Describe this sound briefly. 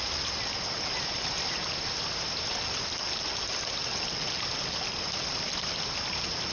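Hoh River running over gravel: a steady, even rush of flowing water.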